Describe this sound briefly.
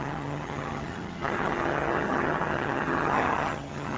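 Carpet-cleaning extraction wand drawn across carpet in strokes.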